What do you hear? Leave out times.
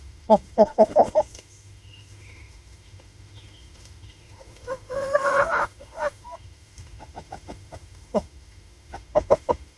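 Domestic hens clucking.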